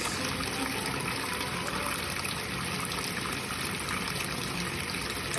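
Top-loading washing machine filling: a steady stream of water pours into the drum onto sudsy clothes.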